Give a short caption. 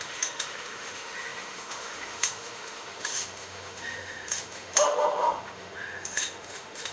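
Light clinks and taps of a utensil and bowl against a nonstick frying pan as beaten egg is poured and spread into an omelette, scattered short ticks over a low steady hum.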